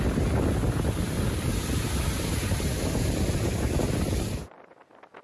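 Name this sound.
waterfall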